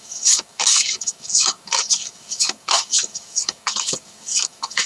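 A deck of tarot cards shuffled by hand: a quick, irregular run of soft papery slaps and flicks as the cards are dropped and pushed together, about three or four a second.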